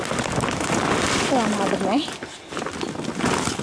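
Blue plastic tarpaulin rustling and crinkling, with gritty scraping of compost, topsoil and manure, as the sheet is lifted and folded to mix the potting mix. A short vocal sound comes in about halfway through.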